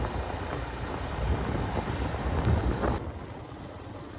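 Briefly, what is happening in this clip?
Steady rush of wind and road noise from a motorbike riding along a paved road, with a low engine rumble underneath.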